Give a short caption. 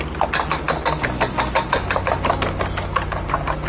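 Eggs being beaten by hand with a metal utensil in a stainless steel bowl: rapid, uneven clicking and tapping of the utensil against the bowl, over a steady low hum.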